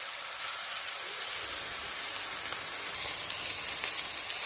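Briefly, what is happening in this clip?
Wild boar patties sizzling in a stainless steel frying pan.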